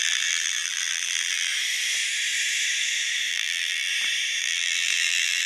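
Several young barn owl chicks hissing together, a steady unbroken hiss, with a few faint clicks about halfway through.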